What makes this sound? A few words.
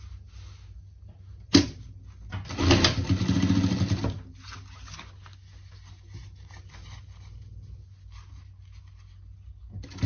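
sewing machine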